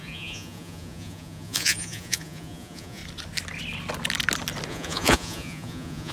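Tamarind pods being picked by hand from the tree: a few sharp snaps around two seconds in and a louder one a little after five seconds in, with leaves and twigs rustling between them.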